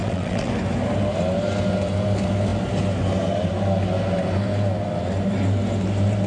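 Several racing boats' two-stroke outboard motors running at speed past the turn mark: a steady, loud engine drone whose higher pitch wavers up and down as the boats pass.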